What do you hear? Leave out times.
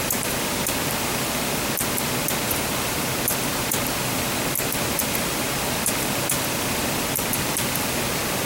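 Small bipolar stepper motor stepped by hand, one step at a time, as battery leads are tapped onto its coil contacts.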